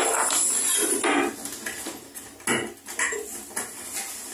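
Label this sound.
metal parts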